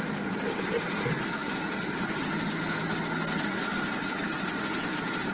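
Car running at low speed, heard from inside the cabin: steady engine and road noise on a rough dirt road, with a small knock about a second in.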